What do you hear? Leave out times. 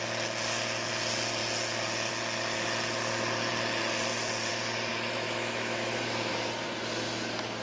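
New Holland T7030 tractor's six-cylinder diesel running steadily under load, pulling a Pöttinger loader wagon as it picks up grass silage.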